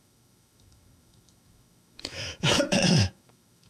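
A man coughing: two harsh coughs in quick succession about two and a half seconds in, after a couple of seconds of near silence.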